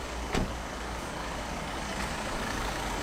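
Volkswagen Amarok pickup's diesel engine idling steadily, with a single knock a little under half a second in.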